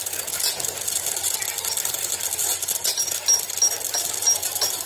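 Stick-welding arc crackling and hissing steadily as an electrode lays a weld bead along the edge of a steel excavator bucket. From about three seconds in, a short high tick repeats about three times a second.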